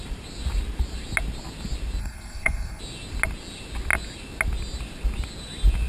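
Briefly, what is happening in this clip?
Bicycle riding up a gravel dirt road.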